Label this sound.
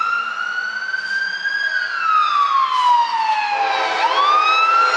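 siren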